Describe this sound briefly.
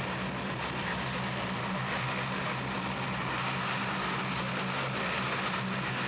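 Lockheed C-130H Hercules' four Allison T56 turboprops running at taxi power: a steady, loud, deep propeller drone with a high turbine whine above it.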